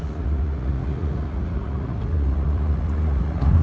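Low, steady road rumble of a car driving, heard from inside the car. It gets louder a little before the end.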